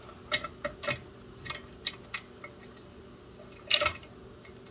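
Scattered light metallic clicks and taps as a bolt and steel clamp are fitted against a clothes wringer's metal frame, with a slightly louder clatter about four seconds in.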